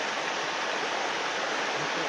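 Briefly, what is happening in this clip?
Shallow stream running over stones and gravel: a steady rush of water.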